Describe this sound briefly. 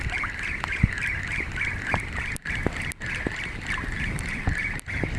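Mavllos Greek 1000 spinning reel being cranked to retrieve a lure on an ultralight rod: a steady, fast-pulsing whir. A low rumble and a few soft knocks run underneath.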